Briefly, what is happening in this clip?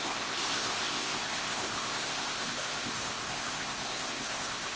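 Small woodland stream tumbling over rocks in a little cascade.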